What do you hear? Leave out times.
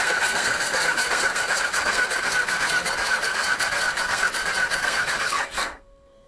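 Starter motor of an Aprilia SL1000 Falco cranking its 60-degree V-twin with the spark plugs removed and the injectors unplugged.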